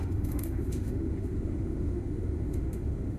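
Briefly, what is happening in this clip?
Steady low rumble of background noise, with a few faint light taps from string being handled against a ruler on a tabletop.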